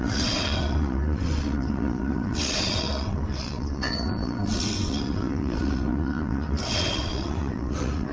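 A lifter breathing hard through barbell reps, with a sharp hissing exhale about every two seconds, over a steady low rumble.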